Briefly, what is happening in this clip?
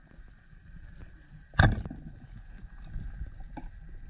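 Underwater sound of a spearfishing dive picked up by a GoPro.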